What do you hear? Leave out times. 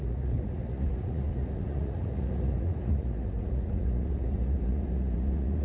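Car driving along a street: a steady low rumble of engine and tyres, the engine note shifting up and down in pitch now and then as it speeds up and slows.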